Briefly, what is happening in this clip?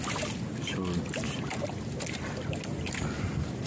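Soft rustling and scattered light clicks of a nylon gill net being handled as a caught fish is worked free of the mesh, over a low steady background of water against a small boat.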